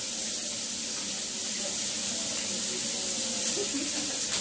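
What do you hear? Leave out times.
Strips of pork sizzling steadily on a tabletop grill.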